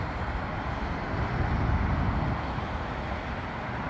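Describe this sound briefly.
Union Pacific freight train's double-stack container cars rolling past, a steady rumble of steel wheels on rail.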